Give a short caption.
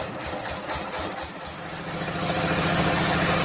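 An old diesel engine chugging at a slow, even idle just after starting.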